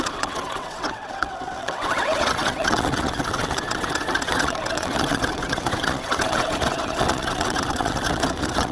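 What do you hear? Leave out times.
Traxxas Slash RC truck's electric motor and gears whining, the pitch rising and falling with the throttle over a constant rattle of the drivetrain and tyres on rough ground.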